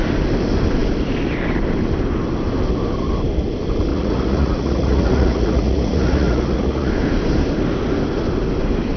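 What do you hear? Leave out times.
Airflow of a tandem paraglider in flight buffeting an action camera's microphone: a steady, deep rushing of wind noise. A few faint higher sounds come and go over it.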